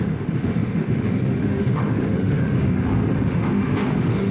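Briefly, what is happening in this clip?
Freight wagons rolling past close by: a steady rumble of steel wheels on the rails, with scattered clicks from the wheels passing over the rail joints.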